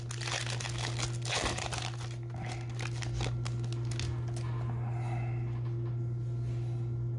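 Foil trading card pack wrapper crinkling and tearing in the hands, a dense run of crackling for about the first three and a half seconds. It then dies down to a few faint clicks of cards being handled over a steady low hum.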